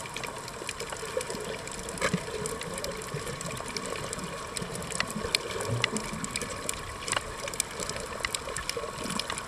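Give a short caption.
Underwater ambience picked up by a submerged camera: a steady rushing water hiss dotted with frequent sharp clicks.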